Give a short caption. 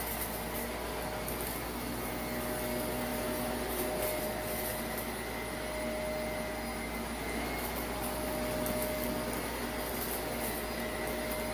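Shark Navigator upright vacuum running steadily on a shag rug, its motor whine swelling gently as it is pushed back and forth, with scattered light crackles of grit being sucked up.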